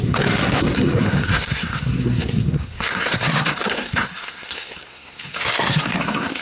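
Slushy water and loose ice chunks sloshing and splashing in a hole cut through thick lake ice: an ice chisel works in the slush at first, then a plastic bucket scoops slush out, with splashes about three and five and a half seconds in.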